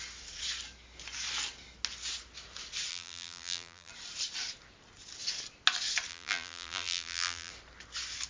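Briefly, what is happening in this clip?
Spatula repeatedly pressing and scraping sticky rice krispie treat mixture flat in a cast-iron skillet, a run of irregular crisp rustling strokes.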